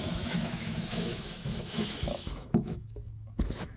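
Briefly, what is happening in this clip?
Handling noise as the recording camera is picked up and repositioned.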